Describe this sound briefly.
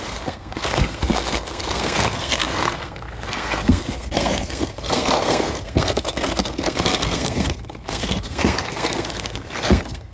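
Crumpled newspaper packing rustling and crinkling as hands dig through it in a cardboard box, with a few sharp knocks.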